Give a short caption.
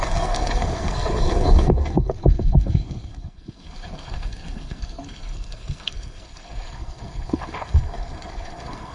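Underwater sound on a coral reef picked up by a diving camera: a steady watery hiss with many scattered sharp clicks and crackles, and several heavier swirling, bubbling surges of water past the camera.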